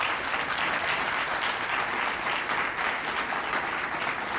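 Audience applauding: many hands clapping steadily, beginning to die down near the end.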